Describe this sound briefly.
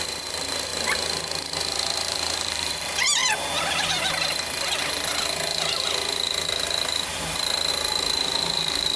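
Metal clinks and knocks as a chuck key tightens the lathe chuck on a steel atta chakki bearing cup.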